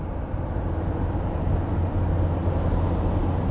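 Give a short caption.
Road and engine noise inside a moving van, most likely the 2003 Volkswagen Eurovan.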